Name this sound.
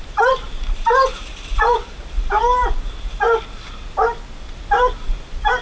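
dog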